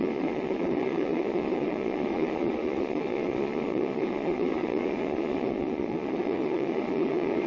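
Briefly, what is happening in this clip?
Steady rush of whitewater rapids heard from water level among the kayaks.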